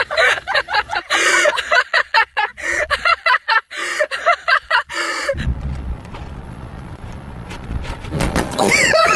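A person's voice in quick, repeated outbursts, followed after about five and a half seconds by a steady low background rumble, with a voice returning near the end.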